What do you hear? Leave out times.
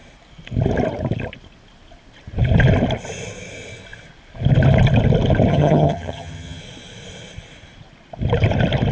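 A diver's breathing heard underwater.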